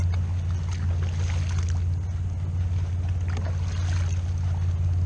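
A steady low hum, with scattered light splashes of water around the kayak.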